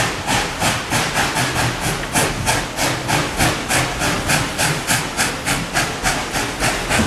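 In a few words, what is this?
steam locomotive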